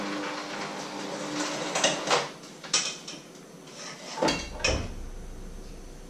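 Electric hand mixer running steadily in a bowl, then tailing off about one and a half seconds in, followed by a handful of sharp clatters against the bowl.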